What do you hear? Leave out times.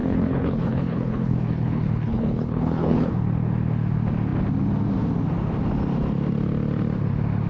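Honda Grom's 125 cc single-cylinder engine running steadily under way in city traffic.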